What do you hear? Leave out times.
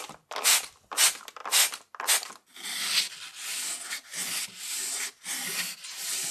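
Wet sanding of painted thin sheet metal with 1000-grit waterproof sandpaper, smoothing the paint joints.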